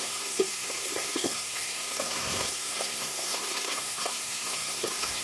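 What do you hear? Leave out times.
Tap water running steadily into a bathroom sink, splashing as something is rinsed under it.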